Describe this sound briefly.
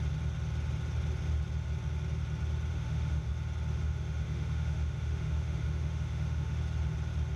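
Aerocruiser light float plane's engine and propeller running steadily in level flight, heard from inside the cockpit cabin.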